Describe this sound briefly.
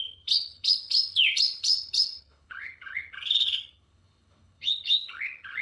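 Caged wambi mini songbird singing continuously, loud and clear: phrase after phrase of rapidly repeated high notes, each phrase on a different pitch, broken by a few short pauses.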